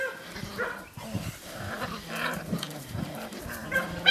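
Young puppies yipping: a few short yips at the start, then a low, rough growl that carries on with small breaks, and one sharp, high yelp near the end.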